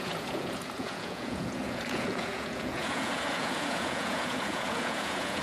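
Dragon's Mouth Spring, a hot spring in a steaming cave, churning and sloshing as water surges from the cave mouth, with one sharp click about two seconds in. After about three seconds the sound cuts to a steady windy rush.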